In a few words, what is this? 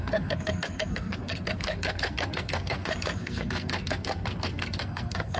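fork whisking eggs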